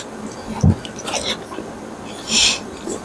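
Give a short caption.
Close-miked chewing and wet mouth sounds of someone eating pancit canton noodles, in scattered short clicks and smacks.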